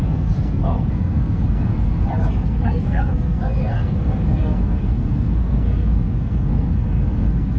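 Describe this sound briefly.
Steady low rumble of an Airbus A319's cabin in flight on descent, from its engines and the airflow.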